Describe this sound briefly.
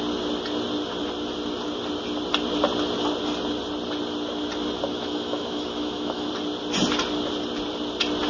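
Scattered soft wet clicks and smacks as a Java macaque licks milk off her fingers.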